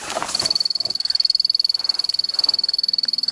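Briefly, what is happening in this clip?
GDD BM8 Beep Mat sounding its alarm.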